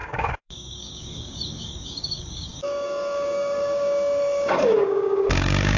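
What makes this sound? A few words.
tractor engine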